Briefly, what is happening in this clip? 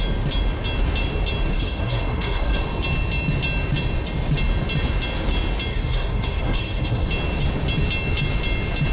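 Freight train of tank cars and covered hoppers rolling past: a steady low rumble of wheels on rail. Over it, a grade-crossing bell rings in a rapid, even repeat.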